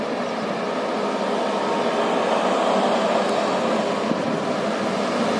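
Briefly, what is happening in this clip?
A train running past, its rumbling rail noise growing steadily louder.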